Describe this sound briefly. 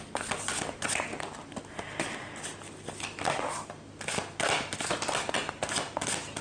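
A deck of oracle cards shuffled by hand, cards slid off from one hand onto the other: a quick, uneven run of soft card flicks and slaps.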